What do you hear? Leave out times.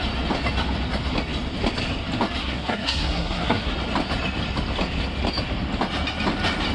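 Karakoram Express passenger train running: a steady rumble and clatter throughout, with frequent sharp clicks of the wheels over the rail joints.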